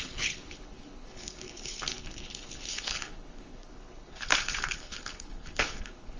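Disposable plastic gloves crinkling against small plastic containers as powder is shaken out of one. The sound comes in a series of short, scratchy rustles about a second apart.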